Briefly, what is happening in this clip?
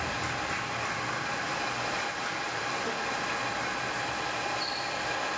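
Hwacheon HL-460 engine lathe running steadily with its spindle at about 1,000 RPM: a constant whine from the geared headstock, holding several steady tones at once.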